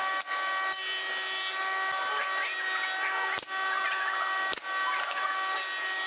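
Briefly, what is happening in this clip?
Pneumatic nail gun firing again and again into pine boards, dozens of sharp shots in quick succession.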